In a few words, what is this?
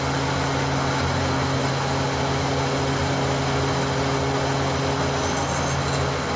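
crane engine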